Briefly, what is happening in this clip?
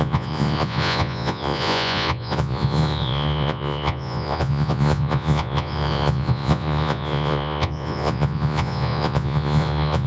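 Aerial fireworks display: shells launching and bursting in quick succession, sharp bangs over a continuous low rumble.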